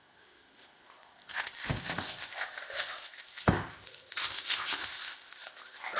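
Packaging on a roll of Flex Tape crinkling and rustling as it is peeled and opened, handled close to the microphone, with a couple of sharp knocks. It starts about a second in, after a short quiet spell.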